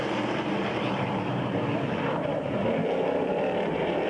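Late model stock car V8 engines running steadily on the track, a constant drone with no marked revving or fading.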